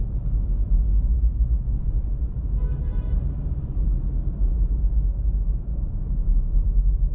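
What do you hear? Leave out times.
Steady low rumble of road traffic and an idling car, heard from inside the car's cabin while it waits at a light, as double-decker buses and cars pass in front.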